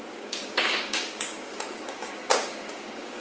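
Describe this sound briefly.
A long ruler knocking against a whiteboard and a marker drawing along it: a scattering of sharp knocks and short scrapes over a faint steady hiss.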